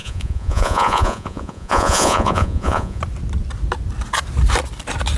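Hard plastic scooter cylinder cooling shroud pieces being handled, scraping and rubbing against each other in irregular strokes, with scattered light clicks and knocks as the cut halves are fitted together.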